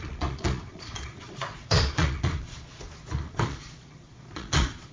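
Irregular knocks and clicks of hard parts being handled and set against a 3D printer's frame while a bracket is fitted by the Z rod, about eight separate taps, the loudest about two seconds in.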